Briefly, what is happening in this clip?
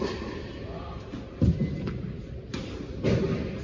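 Tennis balls struck by racquets and bouncing on an indoor hard court during a backhand slice drill.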